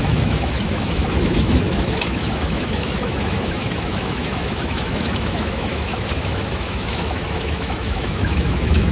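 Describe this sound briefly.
Thunderstorm: thunder rumbling low under steady rain.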